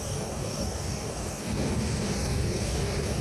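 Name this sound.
aircraft machinery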